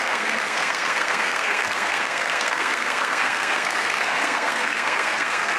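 A crowd applauding steadily, with voices mixed in.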